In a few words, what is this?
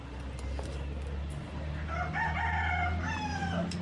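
rooster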